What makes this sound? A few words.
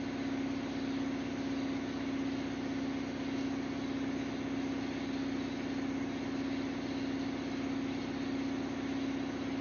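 drill press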